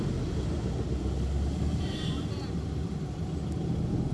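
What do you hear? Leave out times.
Steady low road and engine rumble from a vehicle driving along a hill road.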